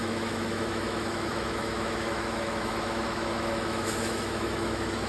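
Steady machine hum: a low drone with a few held tones, running without change. It is typical of motor-driven bakery equipment or a fan running nearby.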